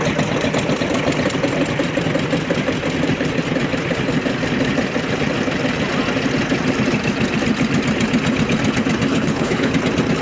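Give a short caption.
Several vintage Svoboda tractors' single-cylinder engines running as they drive past, a rapid, even beat of firing strokes.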